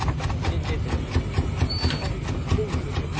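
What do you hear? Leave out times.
Street-food kitchen din: gas burners under omelette pans with a steady low rumble and constant rapid crackling, and indistinct voices in the background.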